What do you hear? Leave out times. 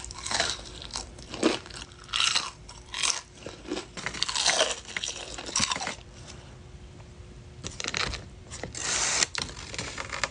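Close-miked crunching and chewing of crispy breaded fried chicken tenders, with irregular crisp bites and chews.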